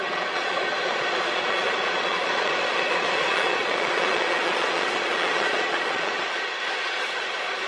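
Union Pacific grain train's covered hopper cars rolling over a stone arch bridge: a steady, loud noise of steel wheels on rail.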